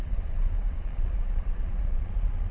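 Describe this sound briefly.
Loud, steady low rumble of a large container ship and her escorting tug passing close, with a faint even engine hum above it, mixed with wind buffeting the microphone.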